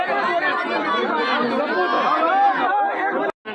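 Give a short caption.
Crowd of many people talking over one another.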